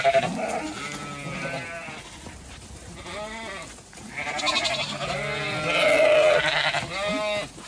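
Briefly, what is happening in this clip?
A flock of Zwartbles ewes and lambs bleating.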